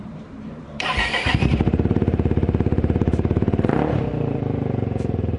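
Megelli 250R's single-cylinder engine started with the starter: a brief crank about half a second in, then it catches and settles into a steady idle, with a short blip of revs around three and a half seconds in. This is its first start after a carburettor rebuild, and it runs right.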